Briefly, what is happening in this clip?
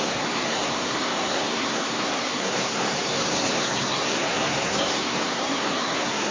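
Steady, even rushing background noise with no speech. A few faint, high, falling chirps and two or three small clicks stand out from it.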